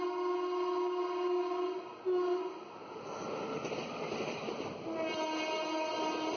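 Horn of an Indian electric locomotive sounding a long chord, then a short second blast, as an express train runs through a station at speed; the rush and rumble of the locomotive and coaches passing fills the middle, then the horn sounds again, slightly lower in pitch, as the train goes by.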